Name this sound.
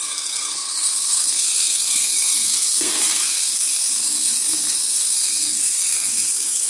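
frying food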